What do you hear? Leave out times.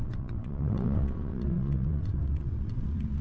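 BMW M5 F10's twin-turbo V8 under way, its note rising and falling as the car slows for a turn.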